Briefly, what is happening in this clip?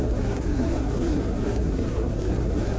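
Diesel engine of a TEM2UM shunting locomotive running steadily under load during post-repair load testing, heard from inside the cab.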